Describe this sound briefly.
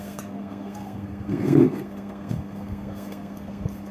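A person eating rice by hand from steel dishes.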